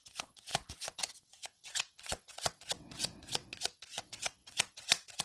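A deck of tarot cards being shuffled by hand, the cards flicking and slapping together in a quick, irregular run of clicks, several a second.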